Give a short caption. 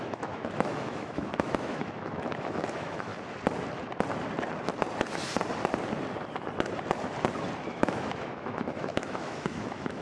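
Fireworks and firecrackers going off all around without pause: a continuous rumble of many distant bangs, broken by frequent sharp, louder cracks from closer by.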